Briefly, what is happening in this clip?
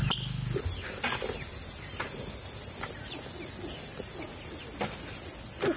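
A steady, high-pitched chorus of insects, with scattered short bird chirps and occasional knocks and clicks.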